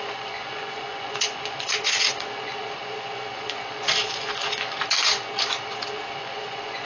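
Paper adhesive label crinkling and tapping as it is handled and pressed onto a plastic battery case: a few short crackles, the loudest about five seconds in. A faint steady hum runs underneath.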